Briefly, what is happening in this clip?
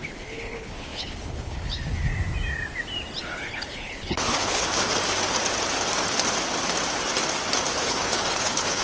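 Birds chirping.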